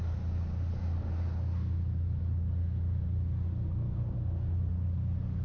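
Motorboat engine running steadily under way, a low even drone, with the hiss of the churning wake and wind fading about two seconds in.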